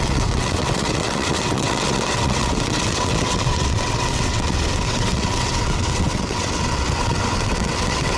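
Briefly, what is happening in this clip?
Freight train rolling past: a loud, steady rumble of steel wheels on the rails, with thin steady squealing tones above it.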